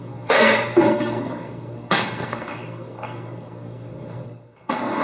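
Plastic blender lid knocking and clattering as it is fitted onto the jar, three sharp knocks in the first two seconds, the first the loudest. About five seconds in, the blender motor starts and runs steadily, beating the omelette batter.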